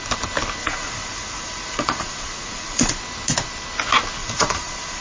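Computer keyboard keys pressed a few at a time, scattered keystrokes rather than steady typing, the loudest two about three seconds in.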